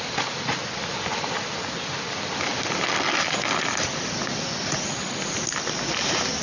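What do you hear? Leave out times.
Backpack and camping gear being packed: fabric rustling and crinkling.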